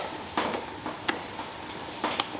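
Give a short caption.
A spatula knocking and scraping against a large stainless steel mixing bowl of cake batter.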